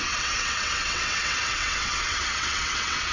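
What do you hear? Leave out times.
Air hissing steadily into a sealed dry suit through its chest inflator valve, fed from a scuba tank by the low-pressure inflator hose as the suit is filled for a leak test.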